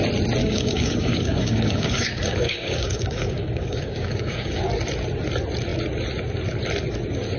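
Close handling noise of rubbing and crinkling against the microphone, with two sharp knocks about two seconds in, over a steady background hum.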